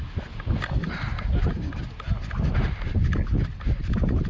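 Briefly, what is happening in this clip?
Wind buffeting a body-worn action camera's microphone as a low, uneven rumble, with handling knocks and footsteps on artificial turf.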